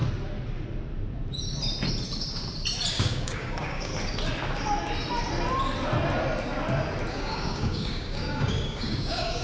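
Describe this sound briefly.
Basketball game in a large gym with a hardwood floor: a ball bouncing and players moving on the court, under indistinct chatter and calls from players and spectators, all echoing in the hall.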